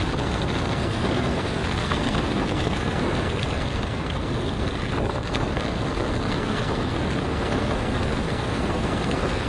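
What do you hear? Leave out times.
Kawasaki 1400 Concours motorcycle cruising at a steady speed: wind rushing over the microphone, mixed with the inline-four engine running and tyre noise on the road, with no change in speed.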